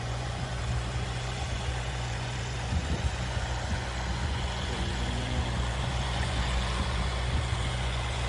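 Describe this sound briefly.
Swaraj 855 FE tractor's three-cylinder diesel engine running under load while pulling a disc harrow through ploughed soil.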